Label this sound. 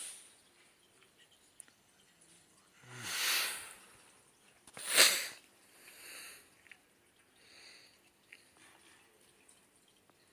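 breathing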